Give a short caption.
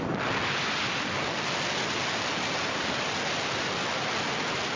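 Steady rushing wind noise on the onboard camera microphone of a Mini Talon fixed-wing FPV plane in flight.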